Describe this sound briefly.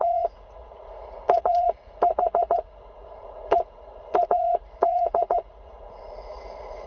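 Morse code (CW) from a Penntek TR45L ham transceiver: a single steady tone keyed in dots and dashes over receiver hiss, with clicks at the keying edges. It sends in groups.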